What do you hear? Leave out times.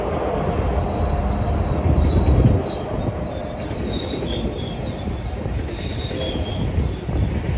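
A freight train passing.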